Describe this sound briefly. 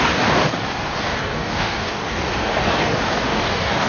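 Wind buffeting the microphone, a steady rush with a heavy low rumble, mixed with the wash of the flooding Mississippi River.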